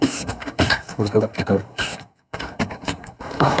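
Scattered light clicks and taps from hand work on an open laptop's logic board: a precision screwdriver and small metal parts being handled. The sound drops out completely for about a quarter of a second just past the middle.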